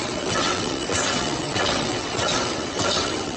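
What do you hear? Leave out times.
Automatic drawstring bag making machine running, its sealing and cutting heads and pneumatic cylinders clacking in a fast, even rhythm over a continuous mechanical hum.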